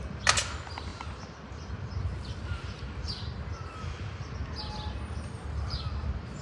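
Outdoor ambience: a steady low rumble with small birds chirping faintly now and then, and one sharp short sound about half a second in.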